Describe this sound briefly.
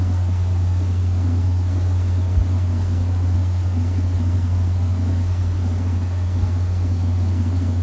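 Steady low hum of background noise on the microphone, with a few faint clicks.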